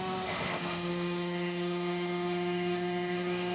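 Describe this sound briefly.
1974 Wayne wood chipper running steadily at speed, with a short crackling burst each time branches are chipped, several times.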